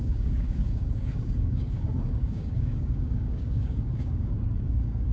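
Steady low rumble of room noise in a billiard hall, with a few faint clicks, the clearest about four seconds in.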